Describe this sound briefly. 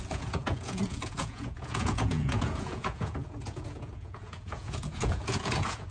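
Rotten wood and wall panelling being pulled and broken out of a wall corner by hand: irregular cracking, snapping and knocking.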